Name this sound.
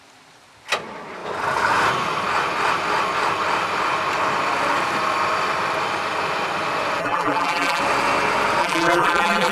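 combine harvester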